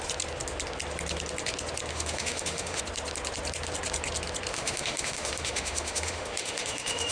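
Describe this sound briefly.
Rapid, irregular slaps and taps of a barber's palms and fingers on a client's cream-covered face and forehead during a head and face massage.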